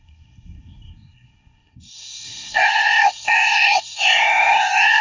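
A woman screaming in three long, high, held cries over a loud steady hiss that starts about two seconds in.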